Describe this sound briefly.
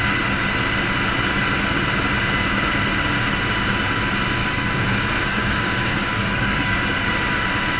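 Helicopter in flight, heard from inside the cockpit: a steady rumble with a high whine held on one pitch, unchanging throughout.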